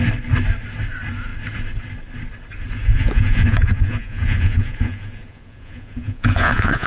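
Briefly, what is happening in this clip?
Chest-mounted GoPro on an Irish terrier picking up the dog on the move.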